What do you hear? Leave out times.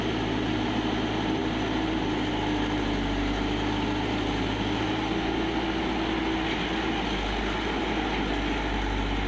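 Hitachi hydraulic excavator's diesel engine running steadily while it digs and loads, its pitch rising and falling slightly under hydraulic load.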